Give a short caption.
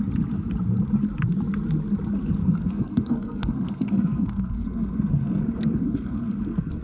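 Muffled, steady underwater rumble of water moving around a camera's waterproof housing while snorkeling, with scattered faint sharp clicks.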